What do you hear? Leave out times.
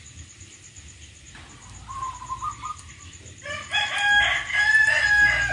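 Farm fowl calling.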